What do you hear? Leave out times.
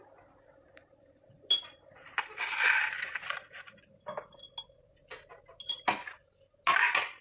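Metal cutlery clinking and scraping against a stainless steel compartment plate.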